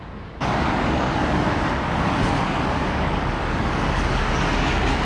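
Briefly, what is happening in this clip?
Road traffic on a multi-lane road.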